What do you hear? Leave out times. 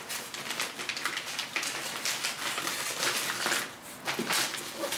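Gift wrapping on a large box being torn and crinkled by hand: a continuous, irregular rustling and ripping.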